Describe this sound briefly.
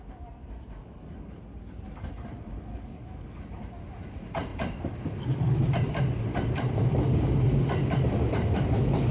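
Kintetsu 22000 series ACE limited-express electric train approaching and passing close by, its wheels clattering in a steady run of clicks over the rail joints under a low hum.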